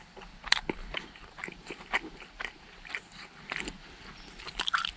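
Someone biting and chewing a blueberry maple meat stick: irregular small crunches and wet clicks of chewing.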